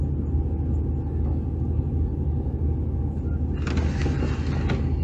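Car engine idling, a steady low hum heard from inside the cabin, with a brief rustling hiss about three and a half seconds in that lasts about a second.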